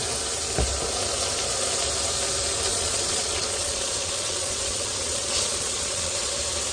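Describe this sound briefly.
Steady hiss of water running through the sink and drain while the new connections are checked for leaks, with scattered knocks and bumps from hands and pipes.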